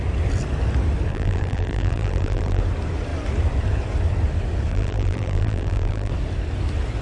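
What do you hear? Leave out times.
Sea surging and washing against a rock ledge, with wind buffeting the microphone.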